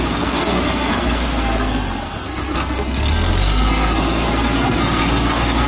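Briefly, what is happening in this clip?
Caterpillar 434E backhoe loader's diesel engine working under load while it pushes and tips soil with its front bucket, its speed rising and falling in repeated surges.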